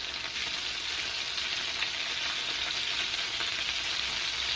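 Butterflied quail frying in butter in a cast-iron skillet: a steady sizzle.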